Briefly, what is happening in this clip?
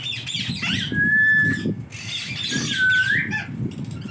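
Amazon parrot calling.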